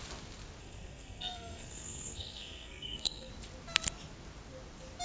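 Domestic cat giving short meows at birds outside the window: two brief calls, each dropping in pitch, one about a second in and one near the end. A few sharp clicks fall between them.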